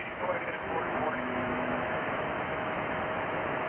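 Received static and hiss from an HF radio transceiver's speaker with no strong station on frequency, a faint steady whistle of a carrier heterodyne running through it and faint distant voices coming through early on.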